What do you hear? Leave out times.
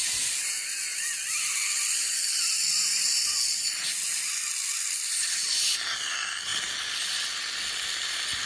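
Ultrasonic dental scaler working on tartar along the lower front teeth, its water spray giving a steady high hiss.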